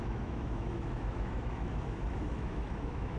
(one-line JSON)
{"title": "berlin: grenzallee - A100 - bauabschnitt 16 / federal motorway 100 - construction section 16: crane lifts steal beam", "date": "2016-04-16 17:16:00", "description": "big crane lifts big steal beam\napril 16, 2016", "latitude": "52.47", "longitude": "13.46", "altitude": "37", "timezone": "Europe/Berlin"}